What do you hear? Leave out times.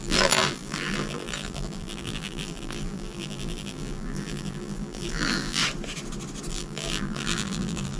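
Faber-Castell Polychromos coloured pencil scratching lightly on a colouring book page.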